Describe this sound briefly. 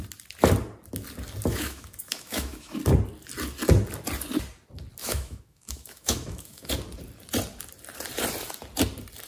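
Hands squishing, stretching and folding a large lump of glossy slime mixed with foam beads.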